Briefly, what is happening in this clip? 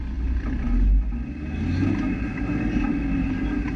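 Off-road 4x4's engine running at low revs as it crawls over a rocky trail, with scattered knocks and clunks as the tyres and chassis go over rocks.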